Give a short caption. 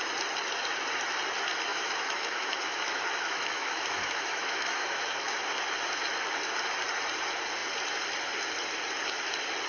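Steady, even hiss of noise, like a rain or white-noise bed.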